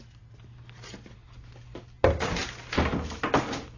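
Small plastic zip bags of LEGO pieces clattering and rustling as they are tipped out of a shipping box and spread on a mat. Faint rustling at first, then a loud burst of rattling from a little past halfway in.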